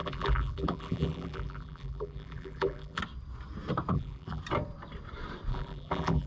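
Irregular small clicks and light knocks of hand work on an engine's wiring with a test light, coming thicker and louder in the last couple of seconds.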